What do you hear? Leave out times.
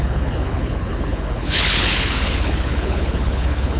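Steady low hum of a standing passenger train.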